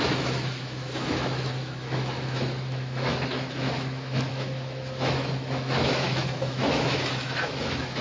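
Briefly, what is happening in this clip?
Quicksilver 580 Pilothouse's outboard engine running with a steady drone, heard from inside the pilothouse cabin. Over it come repeated splashes and knocks as waves and spray strike the hull and windshield in rough, choppy sea.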